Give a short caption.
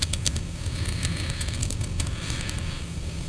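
Computer keyboard typing: irregular key clicks over a steady low hum.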